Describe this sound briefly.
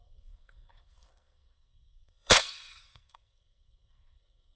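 Five rifle shots fired at wild boars.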